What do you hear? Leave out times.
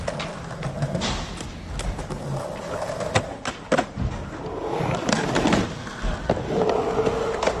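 Skateboard wheels rolling and carving on a concrete pool bowl, the wheel roar swelling and fading in waves, with many sharp clacks of the board and trucks against the concrete.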